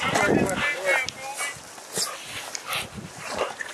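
A chocolate Labrador retriever whining in a few short, high, wavering whines, mostly in the first half.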